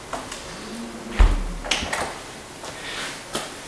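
Apartment door closing with a soft low thud about one and a half seconds in, a swoosh rather than a bang, followed by a few light clicks.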